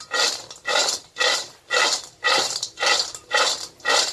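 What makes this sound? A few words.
wok tossing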